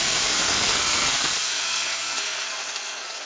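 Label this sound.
pouring water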